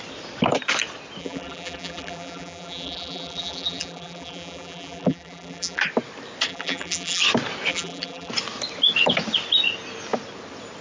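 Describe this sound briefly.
A .22 Walther LGU Varmint underlever spring-piston air rifle being handled: a run of mechanical clicks and knocks as the underlever and breech are worked and a pellet loaded.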